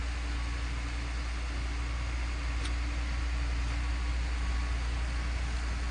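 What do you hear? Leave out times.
Steady low hum of an engine idling, with an even hiss over it.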